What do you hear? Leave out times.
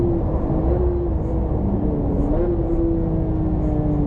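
Porsche 911 GT3's 3.8-litre flat-six heard from inside the cabin under hard driving.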